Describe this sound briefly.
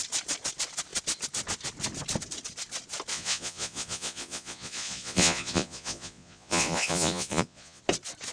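Long-handled broom sweeping a packed-earth floor in quick repeated scratching strokes.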